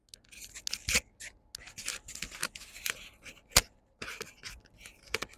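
Close rustling and scraping handling noises in short irregular bursts, with sharp clicks, the loudest about three and a half seconds in.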